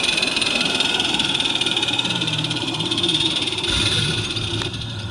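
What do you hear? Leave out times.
A 16mm-scale live-steam locomotive running, with a steady steam hiss.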